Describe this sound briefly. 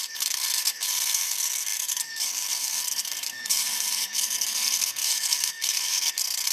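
MIG welder (Longevity MigWeld 140) welding steel roll-cage tubing.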